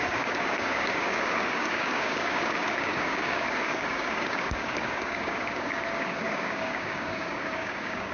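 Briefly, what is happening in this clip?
Audience applauding steadily in a concert hall.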